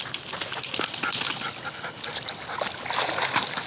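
Two dogs swimming and meeting in open water, their paddling making quick, sharp splashes and spatters. A dense run of splashes comes in the first two seconds and another cluster a little after three seconds.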